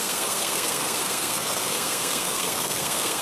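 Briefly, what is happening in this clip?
Steady rain falling on leaves and foliage: an even hiss with faint ticks of single drops, unchanging throughout.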